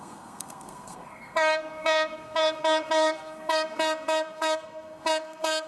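Horn of an approaching train sounding a rapid string of about eleven short toots, starting about a second in.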